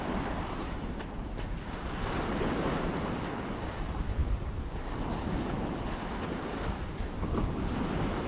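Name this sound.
ocean waves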